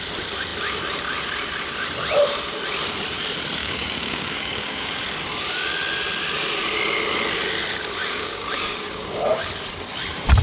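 Radio-controlled drift cars running and sliding on coarse asphalt: a steady gritty hiss of the tyres with a faint whine that rises and falls with the throttle. A few sharp knocks near the end.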